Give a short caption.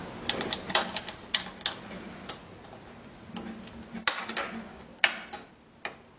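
Scattered clicks, taps and rattles of hard plastic being handled and pressed into place as a dishwasher's replacement detergent dispenser is fitted into the door, with a few louder clusters of knocks.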